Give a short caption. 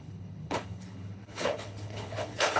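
Metal clanking and rattling as the steel bars of an ATV's shipping crate frame are unbolted and lifted off, in several bursts.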